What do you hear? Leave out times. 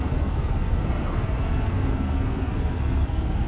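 Steady street noise of passing road traffic, with a continuous low rumble.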